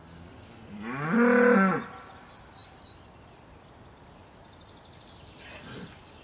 Piirimäe, Farm, Estonia - herd of cows in the early morning
With the green grass coming up quickly the nearby farm operation released their cows this week, introducing a new dynamic to the local soundscape.